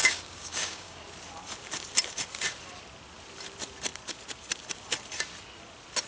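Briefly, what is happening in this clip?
Grass hook (hand sickle) cutting through clumps of grass, each stroke a quick cluster of crisp snips as the blade shears the stems, with short pauses between clumps.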